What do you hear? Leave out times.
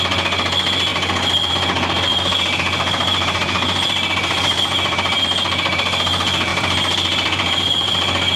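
Water well drilling rig at work: fast, steady pneumatic hammering of air-percussion drilling over the continuous run of the rig and compressor engines, with a steady high whistle.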